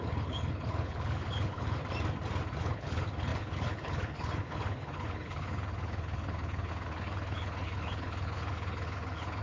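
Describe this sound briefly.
Sonalika Sikandar DI 35 tractor's diesel engine running as the tractor drives along, heard from the driver's seat: a steady low hum.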